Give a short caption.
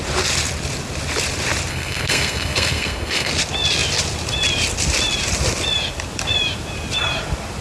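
Dry brush and leaves rustling and crackling.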